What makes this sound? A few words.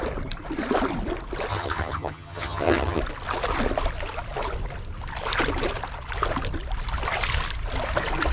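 water splashing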